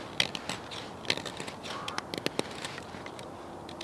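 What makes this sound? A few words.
knife scraping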